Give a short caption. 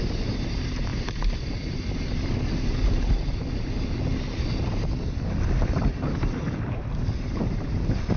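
Wind rushing over the microphone of a helmet- or bike-mounted action camera on a mountain bike descending a dirt trail at speed, with a deep buffeting rumble, tyres running on loose dirt and the bike's rattles.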